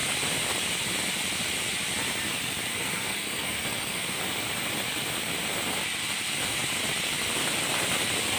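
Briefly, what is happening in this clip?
Band sawmill running steadily and loudly, its blade cutting through balsa wood.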